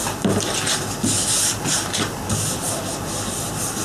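Hands pressing and rubbing paper flat onto card stock: a soft papery rubbing with a few light taps as the picture is glued down.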